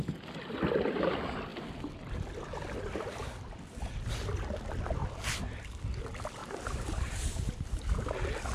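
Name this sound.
kayak paddle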